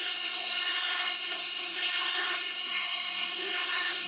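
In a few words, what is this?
rotary tool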